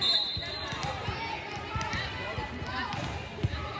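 Volleyball gym ambience: voices of players and spectators with repeated ball thumps echoing in the hall. There is a short, high, steady referee's whistle just after the start and one sharp ball smack near the end.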